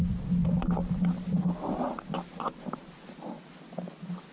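Muffled underwater sound picked up through a GoPro's waterproof housing at the bottom of a stone well: a low rumble that fades out about halfway through, with scattered sharp clicks and knocks.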